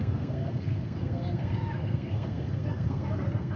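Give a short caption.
Busy open-air produce market ambience: a steady low rumble under scattered, indistinct voices of vendors and shoppers talking.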